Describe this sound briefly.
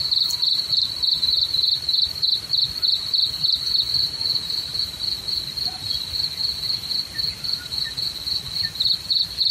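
An insect, such as a cricket, calling with a steady high-pitched trill.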